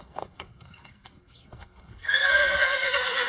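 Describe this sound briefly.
Horse whinnying: three long neighs with a quavering pitch.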